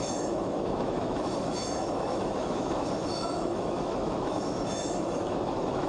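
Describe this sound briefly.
Freight train of tank cars rolling past close by: a loud, steady rumble of steel wheels on rail.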